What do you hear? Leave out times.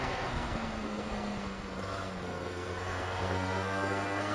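125cc two-stroke kart engine heard onboard.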